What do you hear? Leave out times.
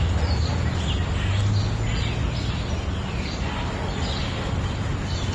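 Woodland birds chirping again and again.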